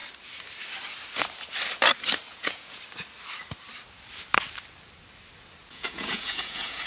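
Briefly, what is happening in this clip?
Short-handled steel spade digging into earth: a run of sharp, irregular strikes of the blade.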